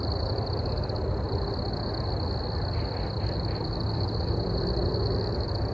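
Night outdoor ambience: a steady, high-pitched chorus of night-calling creatures over a low, steady rumble, with a few faint chirps about two and a half seconds in.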